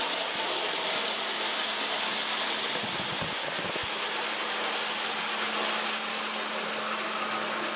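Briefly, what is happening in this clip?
OO gauge model Class 37 diesel locomotive running on the track at speed, hauling its coaches, its motor and gears giving a steady whirring hum; it runs smoothly with a missing drive gear wheel now replaced.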